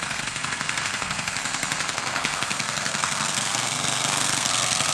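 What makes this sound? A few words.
model airplane engine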